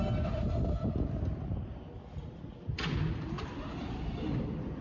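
New York City subway train rumbling in the station, loudest in the first second and a half. About three seconds in comes a sharp clack, with a second, lighter one about half a second later.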